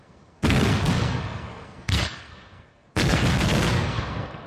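Fireworks display: three loud bangs of shells bursting in the air. They come under a second in, about two seconds in and just past three seconds in. The first and last die away slowly over more than a second.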